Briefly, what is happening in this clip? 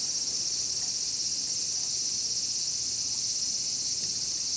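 Chorus of cicadas in the trees.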